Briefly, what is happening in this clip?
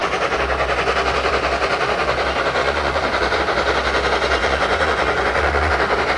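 Two steam locomotives, a J27 0-6-0 and a Cockerill vertical-boiler tram engine, working a three-coach train on the approach.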